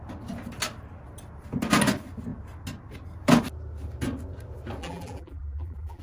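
Thin sheet metal being handled: a tab-cut chimney collar is knocked and pushed into the flue hole in the top of a sheet-metal stove box, giving light taps and clatter. There is a rattling burst about one and a half seconds in and a sharp metal knock a little after halfway.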